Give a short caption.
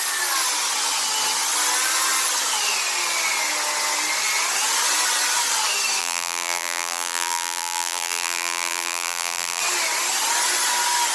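Oregon CS1500 corded electric chainsaw cutting through a thick log, the motor running without a break.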